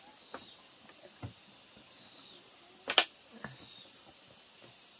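Steady background chirring of insects, with a few light knocks and one short, loud swish about three seconds in.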